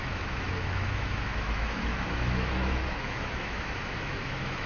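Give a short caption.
Steady rumble of motor vehicle engine and traffic noise.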